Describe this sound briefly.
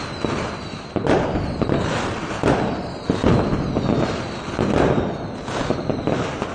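Fireworks display.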